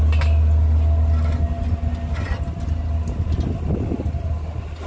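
A motor vehicle's engine running with a steady low hum that turns uneven about three seconds in, with a few light clicks or knocks.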